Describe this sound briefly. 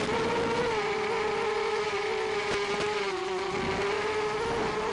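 Mini racing quadcopter's brushless motors and propellers whining in flight, one buzzing tone that rises and dips as the throttle changes. It is picked up by the onboard camera and carried over the analog video link.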